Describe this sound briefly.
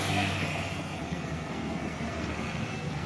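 Volkswagen 17.230 EOD diesel city bus passing close by.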